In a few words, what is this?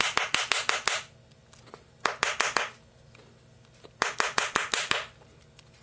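hand rubbing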